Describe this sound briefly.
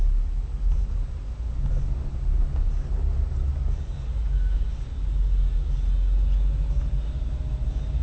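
Car driving, heard from a dashcam inside the cabin: a steady deep rumble of road and engine.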